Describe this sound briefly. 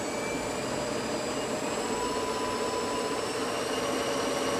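Kent KTM-5VK CNC knee mill's 5 HP spindle running while its speed is dialed up from about 1500 to over 3000 rpm. Its whine rises steadily in pitch and grows louder.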